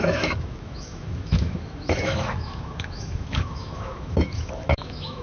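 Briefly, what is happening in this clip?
Irregular knocks and taps of a kitchen knife on a wooden cutting board as chicken liver and gizzards are cut and handled. Small birds chirp in the background.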